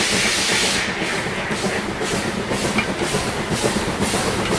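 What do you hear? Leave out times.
LMS Ivatt Class 4 2-6-0 steam locomotive working hard as it passes, its two-cylinder exhaust beating in a steady rhythm with the hiss of steam, growing louder as it nears.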